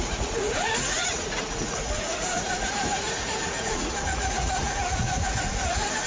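Electric motors and geared drivetrains of scale RC crawlers whining as they drive. The whine climbs sharply about half a second in, then holds a steady, slightly wavering pitch.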